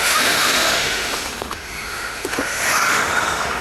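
MJX Hyper Go brushless RC car pulling away at full throttle on tarmac, its motor and tyres loudest at the launch and fading as it runs off, then swelling again about three seconds in. It pulls away smoothly on the throttle.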